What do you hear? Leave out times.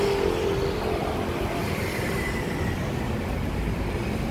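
Steady outdoor background noise with a low rumble, like vehicle traffic going by.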